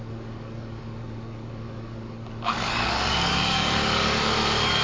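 A Hamilton Beach electric knife switches on about two and a half seconds in. Its motor buzzes steadily as the reciprocating blades cut through a largemouth bass fillet.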